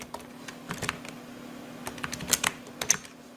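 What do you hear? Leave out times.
Typing on a computer keyboard: irregular key clicks.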